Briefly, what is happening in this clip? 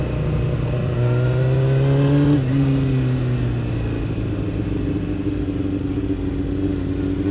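Motorcycle engine heard from the bike itself.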